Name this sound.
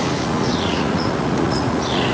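bird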